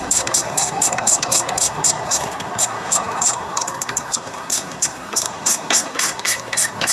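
Hand ratchet clicking as bolts on an engine's water outlet housing are run down, about five clicks a second, breaking into shorter, sparser runs in the second half.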